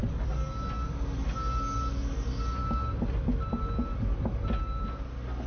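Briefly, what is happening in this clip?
A 2022 Caterpillar 317 excavator running.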